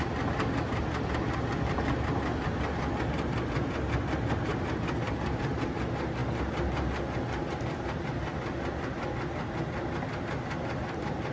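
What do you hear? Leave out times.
Alliance accumulation conveyor table running: its blue modular plastic belt clatters over the table in a fast, even rattle, with its side-mounted drive motor running underneath.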